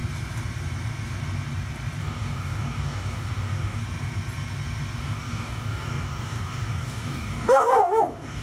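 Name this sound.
dog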